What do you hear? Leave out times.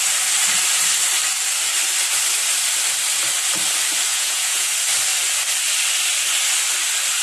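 Soy-marinated pork pieces sizzling in hot oil in a steel wok, a steady frying hiss as the meat goes in to sear.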